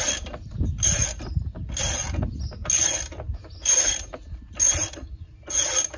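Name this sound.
ratchet wrench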